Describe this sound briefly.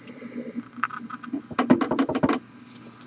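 Small handling noises while painting a miniature.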